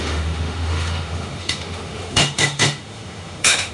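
Metal spoon stirring thick chicken curry in a metal cooking pot, then clanking against the pot: three sharp knocks in quick succession about two and a half seconds in, and a short scrape near the end.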